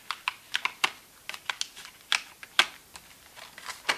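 Irregular light clicks and taps, about fifteen in four seconds, as sheets and a frosted plastic divider are handled on the metal rings of an A5 ring planner, with long acrylic fingernails clicking against the pages.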